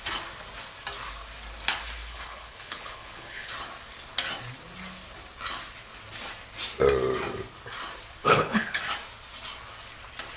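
A metal spoon stirring thick chicken gravy in a metal kadai, clinking and scraping against the pan with sharp clinks about once a second and two longer, louder scrapes in the second half. Under it the hot gravy sizzles.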